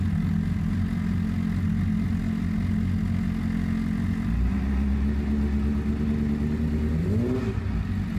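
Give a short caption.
MV Agusta F4 CC's 1078 cc inline-four idling.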